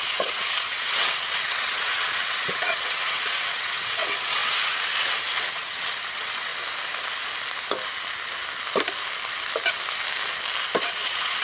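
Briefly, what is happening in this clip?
Vegetables and chicken liver and heart sizzling steadily in a wok as they are stir-fried. A metal ladle knocks and scrapes against the wok at irregular moments.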